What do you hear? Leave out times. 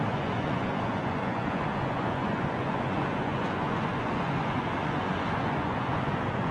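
Boeing 777 twin-jet taking off at full takeoff thrust: a steady rushing jet roar heard from a distance, with no rise or fall.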